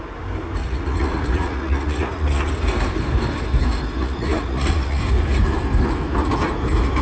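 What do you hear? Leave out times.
Pesa Swing low-floor tram passing close, its running gear rumbling and its wheels clacking repeatedly over the junction's rail crossings.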